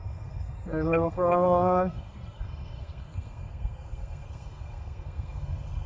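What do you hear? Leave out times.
Wind rumbling on the microphone, with a faint thin whine from a small electric RC plane's motor as it comes in to land.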